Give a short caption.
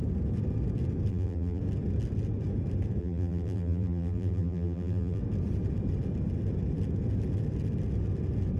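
Aircraft engines and airflow: a steady low rumble.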